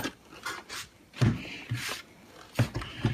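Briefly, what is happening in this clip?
Scattered clicks, scrapes and light knocks of hand work on a Husqvarna 181 chainsaw: a screwdriver working screws into the handle and its rubber mounts, with the plastic housing being handled.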